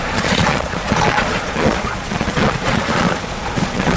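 Small tinder fire in the snow catching and crackling faintly, with irregular small pops.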